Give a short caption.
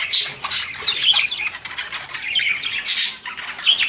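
Small parrots in an aviary, lovebirds among them, chirping and squawking in a dense run of short, sharp, high calls.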